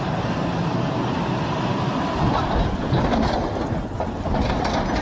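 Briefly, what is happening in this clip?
Tank tipping off a railway flatcar: metal clanks and knocks from its tracks and hull against the flatcar.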